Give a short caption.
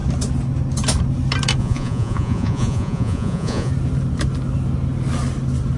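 Steady low drone of an airliner cabin with the Airbus A340's engines running.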